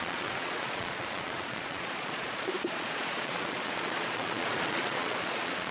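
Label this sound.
surf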